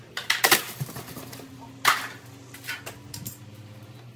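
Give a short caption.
Fiberglassed and bondoed widebody fender flare being pried and torn off a Dodge Charger's rear quarter panel by hand: irregular sharp cracks, snaps and knocks as the fiberglass and body filler break away, in loose clusters.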